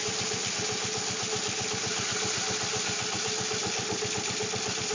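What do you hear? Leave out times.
Motor-driven paddy thresher running steadily, its wire-toothed drum spinning with a steady hum over a fast, even rattle as rice sheaves are held against it to beat the grain off.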